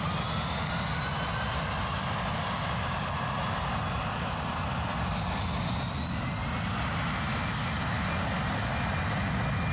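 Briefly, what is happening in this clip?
Boeing C-17A Globemaster III's four Pratt & Whitney F117 turbofans at takeoff power: whines rising in pitch over a loud roar during the takeoff roll.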